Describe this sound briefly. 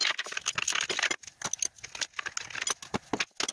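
Small metal tools clicking and clinking against an old wooden drawer side and the workbench as carpet tacks are pried and pulled out with a tack lifter and pliers.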